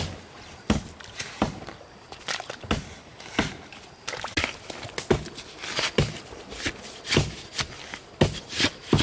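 A metal-bladed digging tool chopping and scraping into wet, muddy soil, in repeated irregular strokes about one or two a second.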